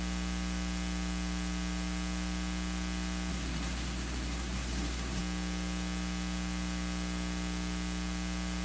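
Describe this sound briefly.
Steady electrical mains hum with a buzzy stack of overtones and a faint hiss, unchanging throughout, with no other sound: the background noise of a silent film transfer.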